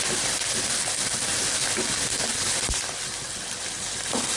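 Chopped onions, green chilli and curry leaves sizzling in hot oil in a nonstick kadai as they are stirred with a spatula, with light scraping ticks: the onions sautéing until translucent. A single sharp knock about two and a half seconds in, after which the sizzle is quieter.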